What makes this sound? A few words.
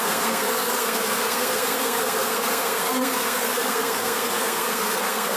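buzzing hum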